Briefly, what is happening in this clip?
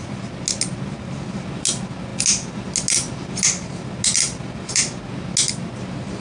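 Civivi Vision FG folding knife with a Superlock being worked open and shut over and over.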